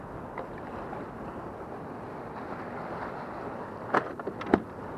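Steady wind buffeting the microphone over choppy water, with two sharp knocks a little over four seconds in.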